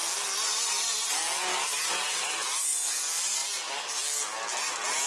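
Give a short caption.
Several 1/5-scale petrol RC buggies' small two-stroke engines racing at once, their high buzzing pitches rising and falling and overlapping as they rev up and back off.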